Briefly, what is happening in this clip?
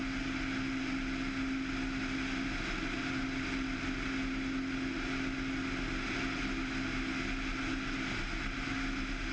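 Van's RV-7's 200 hp Lycoming IO-360 four-cylinder engine and two-blade propeller running at steady power as the plane lifts off and climbs: a loud, unchanging drone.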